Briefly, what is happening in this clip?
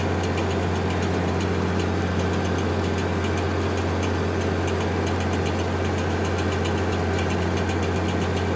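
A Farmall 1066 tractor's six-cylinder turbo-diesel engine running steadily as it drives along mowing, with an even low drone throughout.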